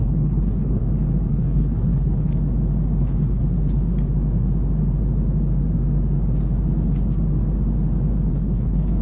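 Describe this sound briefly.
Steady low rumble of an Airbus A330-300 cabin in cruise, the engine and airflow noise as heard from an economy seat, with a few faint small clicks over it.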